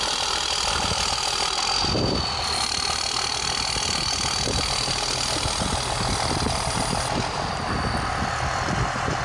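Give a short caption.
Truck engine idling steadily, with a thin high whine that shifts a little in pitch now and then, while the service truck's crane is run.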